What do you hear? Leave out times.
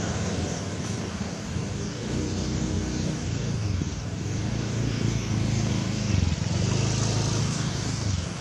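A motor vehicle's engine running steadily nearby.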